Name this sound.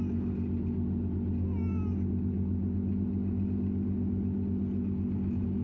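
cat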